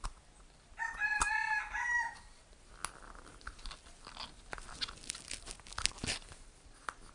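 A rooster crows once, faintly, starting about a second in and lasting just over a second. Then come scattered small plastic clicks and scrapes as a screw is worked into a chest-harness camera mount.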